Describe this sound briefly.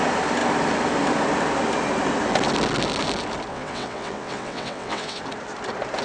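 Road noise inside a moving car on wet pavement: a steady hum of engine and tyre hiss.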